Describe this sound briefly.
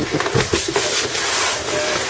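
Cardboard and foam packing peanuts rustling and scraping as a boxed soldering station is pulled out of its shipping carton and set down, with scattered light knocks and clicks of box handling.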